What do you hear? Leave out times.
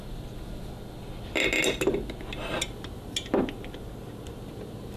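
Small metal parts and tools clinking, knocking and scraping on a wooden workbench as bolts and risers are handled, over a steady low hum.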